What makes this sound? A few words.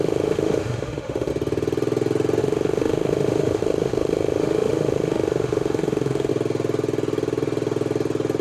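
motorcycle engine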